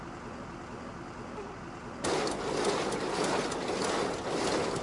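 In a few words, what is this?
ammunition loader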